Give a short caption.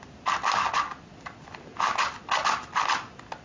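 Plastic Shengshou Crazy 2x2 twisty puzzle being turned by hand: its layers click and clack as they rotate.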